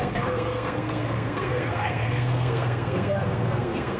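People talking in the background, with a few light clicks, over a steady low hum.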